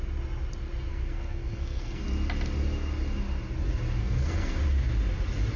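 Steady low rumble like a motor vehicle running nearby, with one light click about two seconds in.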